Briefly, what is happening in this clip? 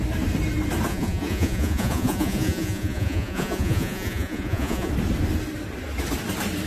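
Intermodal freight train's well cars rolling past at close range: a loud, steady rumble with the wheels clicking over rail joints and a steady low hum.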